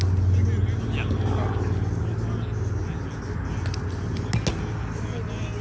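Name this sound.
roundnet ball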